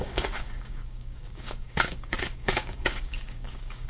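A deck of oracle cards being shuffled by hand: an irregular run of quick clicks and slaps of card against card, several a second.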